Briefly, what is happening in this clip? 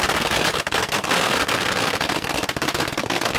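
A long string of firecrackers going off in rapid, continuous bangs.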